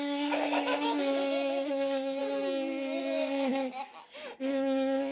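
A toddler laughing and giggling over a long, steady held note that breaks off about three and a half seconds in and comes back about a second later.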